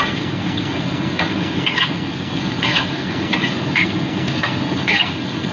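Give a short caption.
Salted pork belly sizzling in hot oil in a pan, with a spatula scraping and tapping the pan as the pieces are turned one by one.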